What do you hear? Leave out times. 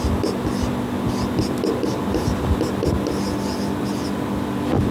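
Marker writing on a whiteboard: a string of short, quiet strokes and taps with pauses between them, over a faint steady room hum.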